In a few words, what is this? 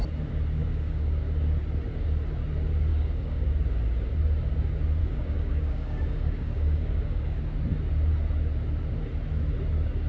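rumble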